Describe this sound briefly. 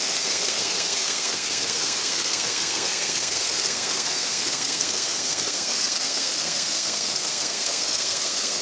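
A waterfall and its rocky stream: water pouring and splashing in a steady, even hiss that holds the same level throughout.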